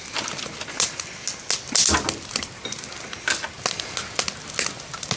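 Scattered sharp clicks and knocks as a plastic milk jug is picked up and uncapped and a measuring cup is handled, the loudest about one and a half seconds in.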